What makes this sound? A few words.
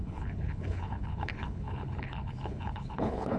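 room noise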